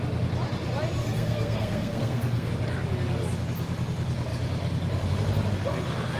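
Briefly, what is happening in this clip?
Honda CB500F's parallel-twin engine running steadily at low revs as the motorcycle rolls at walking pace, with the chatter of people close by.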